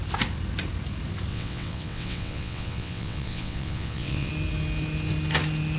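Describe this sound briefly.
Steady low hum of a ship's machinery, with a few sharp clicks from a cabin door's lever handle and latch as the door is opened.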